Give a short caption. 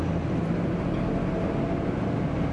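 Volvo B7TL double-deck bus heard from inside the lower deck on the move: its seven-litre straight-six diesel and ZF automatic driveline running loudly over a steady rumble of road and body noise, the engine note climbing and dropping back several times.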